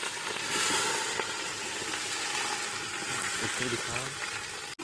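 Sliced red onions sizzling and frying in a hot aluminium pot over a wood fire as they are tipped in, a steady hiss that swells as they land.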